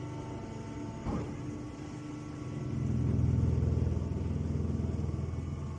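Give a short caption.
Hydraulic straw baler running.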